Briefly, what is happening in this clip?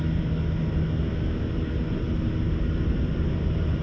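A grey tabby cat purring steadily close up while it is stroked, a sign of contentment.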